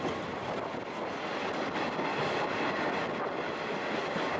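A moving train's wheels running on the rails, heard from the open-air trolley car of the Shimanto Torokko, with wind rushing past the microphone.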